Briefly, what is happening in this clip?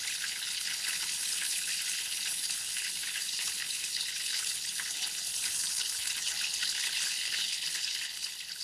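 Minced-beef patties frying in hot oil in a nonstick frying pan.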